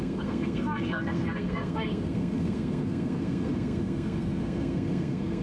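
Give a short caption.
Steady low cabin rumble inside a Boeing 737-800 taxiing after landing, from its CFM56 engines at taxi power and the rolling airframe.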